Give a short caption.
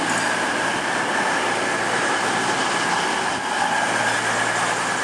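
CrossCountry Voyager diesel multiple unit pulling into a station platform.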